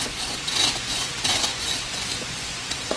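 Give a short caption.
Serrated bread knife sawing through a baked loaf of banana bread.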